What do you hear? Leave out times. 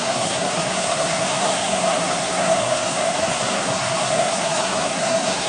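A steady machine hum with one constant mid-pitched tone over an even hiss, like a ventilation fan or air-handling unit running.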